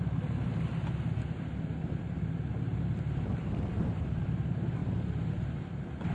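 Boat engine running steadily with a low drone under a rush of wind and water noise, heard from on board a moving boat; the noise steps up a little just before the end.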